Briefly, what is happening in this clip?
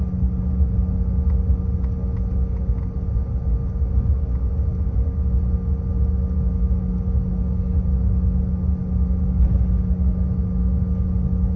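Cabin noise of a Bombardier CRJ-700 regional jet taxiing: a steady low rumble of the wheels rolling over concrete, with the even hum and a few steady tones of its rear-mounted General Electric CF34 turbofans at idle thrust.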